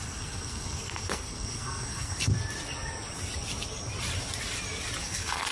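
Weeds and brush being pulled up by hand: quiet rustling of stems and leaves with a few sharp snaps, the loudest about a second in, and a longer rustle near the end.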